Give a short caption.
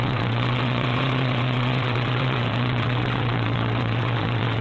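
Engine of the vehicle carrying the camera running steadily while driving over a sandy desert track, its low note under a constant rush of road and wind noise.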